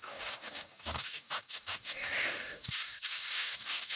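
Cloth rag rubbing along a steel shotgun barrel in quick, uneven wiping strokes, with a light knock about a second in.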